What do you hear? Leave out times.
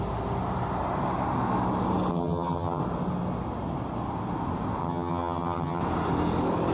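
Road traffic on a city street.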